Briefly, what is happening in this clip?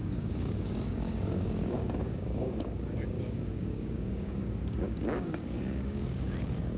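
Car engines at a street car meet.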